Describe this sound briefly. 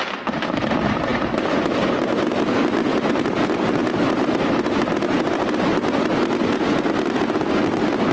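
Aerial fireworks display going off in a dense, near-continuous barrage of bangs and crackling shell bursts.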